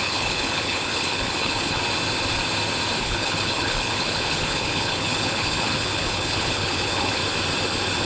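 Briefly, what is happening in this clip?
Cold start of an International Harvester 345 V8 with FiTech throttle-body fuel injection.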